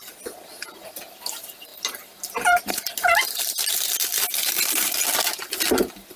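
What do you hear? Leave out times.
A wooden spatula stirring and scraping melted cheese sauce in a ceramic saucepan on a gas hob, with faint scattered clicks.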